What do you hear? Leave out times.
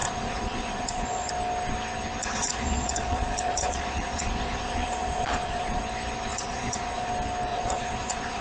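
Two sharp cracks from neck joints being self-adjusted.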